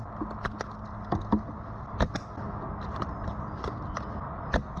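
A run of irregular sharp cracks and clicks, about a dozen, some close together in pairs, over a steady background hiss.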